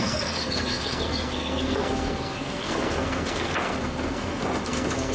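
Automated side-loader garbage truck running while its hydraulic arm lifts a wheeled trash cart, tips it into the hopper and lowers it again: a steady mechanical noise with a low whine.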